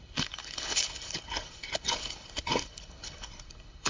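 A digging tool striking earth and roots: a sharp knock about half a second in, the loudest sound, another near the end, with softer scraping and rustling of soil between.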